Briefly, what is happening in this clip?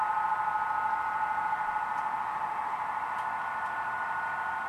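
Model freight train running on the layout track.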